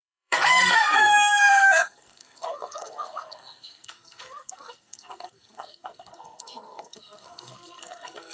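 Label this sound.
rooster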